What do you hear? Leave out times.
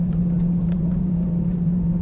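Steady drone of an Airbus A320 heard inside the cabin as it taxis with its engines running, with a strong low hum throughout.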